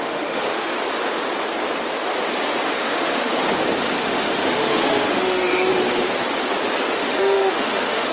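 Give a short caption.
Ocean surf: swell waves breaking and washing up the beach, a steady rush of water that rises and falls slowly in loudness.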